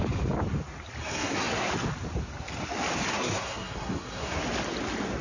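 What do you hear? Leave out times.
Small waves breaking and washing up the sand at the water's edge.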